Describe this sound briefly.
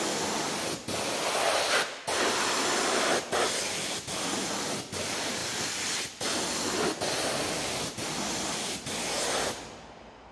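Pneumatic glue spray gun spraying contact adhesive: several short squirts of hiss.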